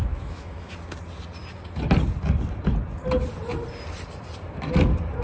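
Metal stove-flue collar knocking and scraping against the edge of a freshly cut hole in a narrowboat's steel roof as it is worked into place: irregular clunks about one and a half seconds in and again near the end.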